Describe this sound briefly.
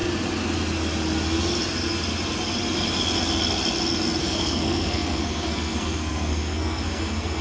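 Heavy diesel truck engines running as the trucks creep around a sharp bend, a steady low drone.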